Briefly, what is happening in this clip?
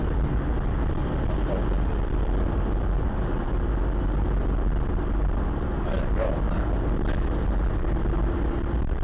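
Car travelling at highway speed: steady road and wind rumble picked up by a dashcam inside the car.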